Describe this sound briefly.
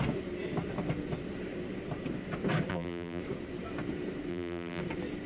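Clicks and knocks of hands and parts working inside the hollow steel shell of a Ford Taurus front door.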